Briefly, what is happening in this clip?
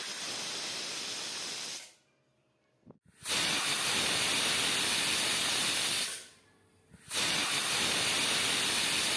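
Stovetop pressure cooker venting steam through its weight valve.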